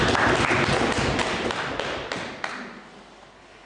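A dense flurry of quick taps and knocks, loud at first and dying away over about two and a half seconds.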